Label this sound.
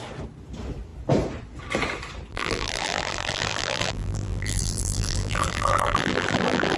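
pouring liquid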